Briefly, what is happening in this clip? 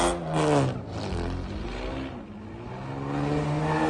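Chevrolet Camaro engine revving hard during a drift, its pitch rising and falling.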